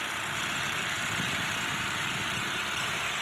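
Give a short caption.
Tractor diesel engine running steadily as the tractor drives out through deep mud after being freed.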